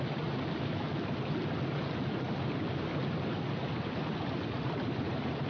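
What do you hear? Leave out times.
Virgin River flowing: a steady, even rush of water.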